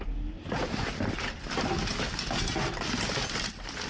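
Junk in a dumpster being rummaged through: irregular crinkling, crunching and clattering of discarded items being shifted and handled.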